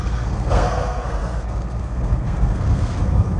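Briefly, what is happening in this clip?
Steady low rumble of a car running.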